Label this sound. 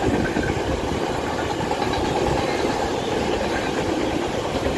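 freight train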